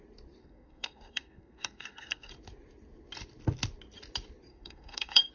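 Metal chest armor being pressed and fitted onto a plastic Minecraft Steve action figure: a run of sharp clicks and short scrapes, the loudest about five seconds in, as the piece goes on snug.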